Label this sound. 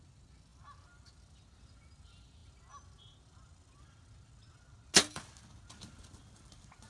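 bow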